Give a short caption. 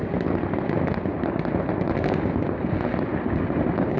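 Private fireworks rockets going off all over a town at once, many at a distance: a dense, unbroken mass of bangs and crackles with no pause.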